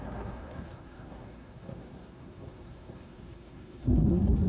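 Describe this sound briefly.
Thunderstorm.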